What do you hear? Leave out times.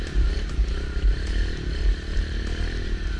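Kawasaki KLX110 dirt bike's small single-cylinder four-stroke engine revving unevenly as the bike spins a donut in snow.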